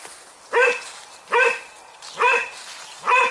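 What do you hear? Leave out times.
A spaniel barking over and over.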